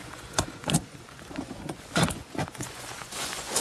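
Handling noise: irregular rustles and soft knocks as a handheld phone camera is swung around against a nylon rain jacket.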